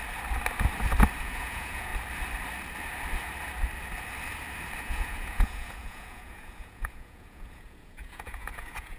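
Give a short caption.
Mountain bike rolling fast down a dirt trail, heard from a helmet camera: steady wind rush and tyre noise with frequent knocks and rattles over bumps.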